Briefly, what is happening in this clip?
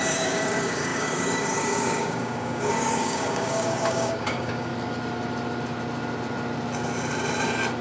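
Laguna Tools 16HD bandsaw cutting a taper along a wooden table-leg blank: a steady, loud saw noise that starts abruptly.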